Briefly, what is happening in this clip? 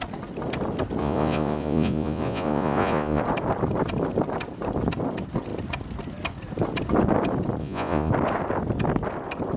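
Vintage stationary engine running, with a steady, rapid beat of sharp exhaust knocks, and people talking in the background.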